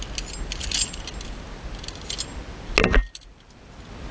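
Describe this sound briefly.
Metal carabiners and zipline trolley hardware clinking and jangling as the harness is clipped onto the line.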